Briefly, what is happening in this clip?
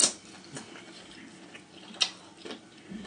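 Close-up mouth sounds of eating seafood by hand: wet chewing, lip smacks and sharp irregular clicks.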